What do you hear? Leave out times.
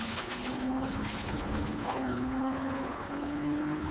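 BMW E36 race car's engine heard from inside the cabin, revving up and dropping back again and again through the corners.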